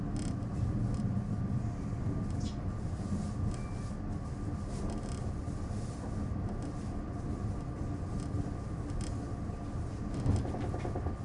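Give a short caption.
Running sound of a Taiwan Railways DR3000 diesel multiple unit heard from on board: a steady low drone of engine and running gear with a continuous hum.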